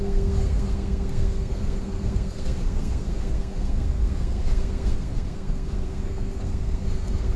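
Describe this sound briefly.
Scania semi-sleeper coach running on the road, with a steady low engine and road rumble.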